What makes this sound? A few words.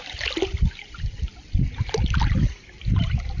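water splashing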